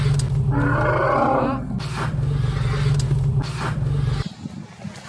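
A wild Sri Lankan elephant gives a loud, rough roar lasting about a second, starting about half a second in, over the steady low idle of a safari jeep's engine. The engine hum cuts off suddenly near the end.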